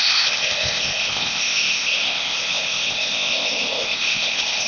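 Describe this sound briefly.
Angle grinder grinding steel at the welded bolt barrel on a metal gate.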